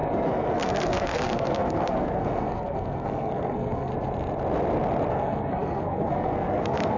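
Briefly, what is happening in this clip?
Honda Deauville NT650V motorcycle riding along, its 650 cc V-twin engine buried in a dense rushing noise of wind and road on the onboard camera.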